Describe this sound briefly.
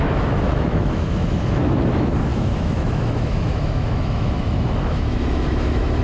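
Honda CB 250F Twister's single-cylinder four-stroke engine running steadily as the motorcycle rides along.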